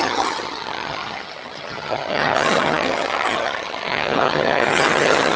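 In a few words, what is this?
waves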